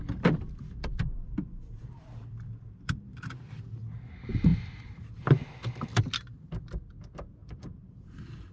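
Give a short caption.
Inside the cabin of a 2020 Volkswagen Jetta 1.4 TSI: a low engine and road rumble.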